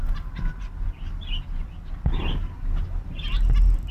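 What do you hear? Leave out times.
Zebra finches calling: short nasal beeps scattered through.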